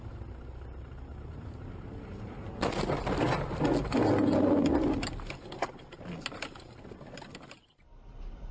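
Car road and engine noise, then a sudden loud car collision about two and a half seconds in, with crunching and clattering of debris for a couple of seconds before it dies away. The sound cuts off suddenly near the end, giving way to a steady road rumble.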